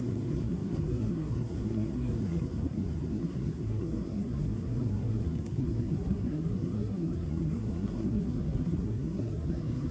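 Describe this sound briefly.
Cabin noise inside a Boeing 737 Next Generation airliner descending on final approach: a steady, low rumble of engines and airflow.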